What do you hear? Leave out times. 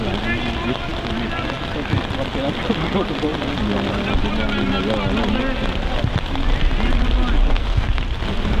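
Distant shouts and calls of players across a football pitch over a steady hiss.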